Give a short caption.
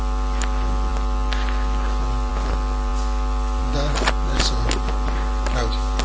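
Steady electrical mains hum with a stack of steady overtones, with a few faint brief clicks over it.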